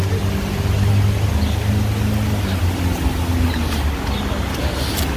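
Street traffic: a motor vehicle engine running nearby, a steady low hum.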